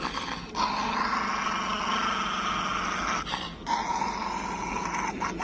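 Small black-and-tan dog growling continuously with its teeth bared, a warning growl at having its muzzle and paw handled. The growl breaks off briefly about half a second in and again about three and a half seconds in, and turns into a few short choppy growls near the end.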